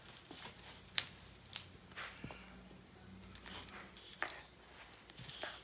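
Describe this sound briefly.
Metal dog collar tags jingling and clinking in scattered bursts as a golden doodle mounts a springer spaniel and the two shuffle about, with a few sharp clicks and taps of paws on the hardwood floor.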